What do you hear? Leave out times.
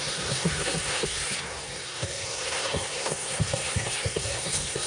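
McCulloch 1385 canister steam cleaner hissing steadily as steam jets from its wand onto the truck's upholstery and trim.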